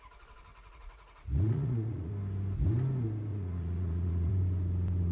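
A car engine, faint at first, comes in loud just under one and a half seconds in with a rev that rises and falls in pitch. It then idles steadily, with another short rev about a second later and one more near the end.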